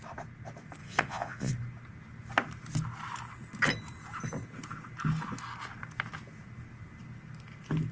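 Hand-handling noise of small plastic wire seals and connector parts being fitted onto oxygen-sensor wires: scattered light clicks and rustles, with sharper ticks about one, two and three and a half seconds in, over a faint low hum.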